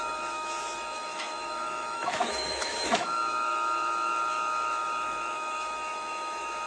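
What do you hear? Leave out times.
Mitsubishi CP-K60DW dye-sublimation photo printer running through a 6x8 print.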